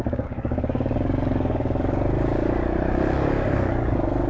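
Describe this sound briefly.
Honda SL230's single-cylinder four-stroke engine running through an aftermarket muffler, with its carburettor re-jetted for the new muffler.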